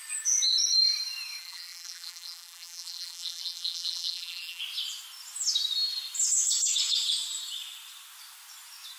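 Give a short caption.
Songbirds singing.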